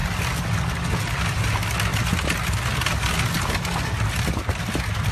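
Horse-drawn Amish buggy rolling along: a steady low rumble from the wheels, with the horse's hooves clopping faintly and irregularly.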